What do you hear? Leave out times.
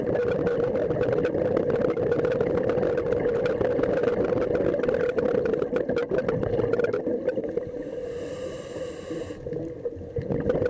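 Underwater sound picked up through a camera's waterproof housing: a steady muffled drone with dense crackling.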